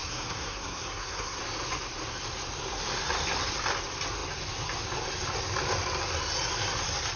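Several Fly slot cars lapping a Scalextric track: a steady whirring of their small electric motors and wheels on the plastic track, a little louder in the middle as the cars pass close by.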